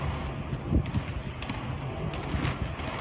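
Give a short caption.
Hard 80 mm, 85A inline skate wheels rolling on asphalt, a steady rolling noise.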